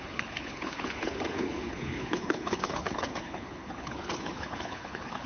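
A 7¼-inch-gauge ride-on miniature railway train rolling along, heard from a passenger car: steady rumble with many quick clicks and clatters of the wheels over rail joints and points.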